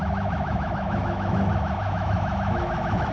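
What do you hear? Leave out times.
Police car siren over a steady vehicle engine rumble.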